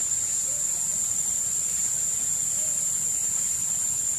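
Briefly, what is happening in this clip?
Steady, high-pitched drone of insects, unbroken and even in level.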